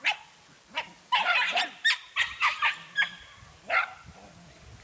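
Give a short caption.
A group of dogs barking and yipping in short, sharp calls, one after another at an irregular pace, some higher and thinner than others.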